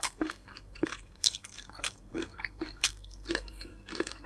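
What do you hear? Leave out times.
Crispy fried chicken being bitten and chewed close to the microphone.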